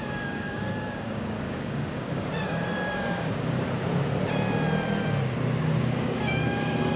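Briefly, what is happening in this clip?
A stray cat meowing over and over for attention.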